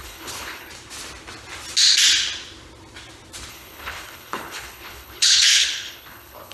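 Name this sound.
clicker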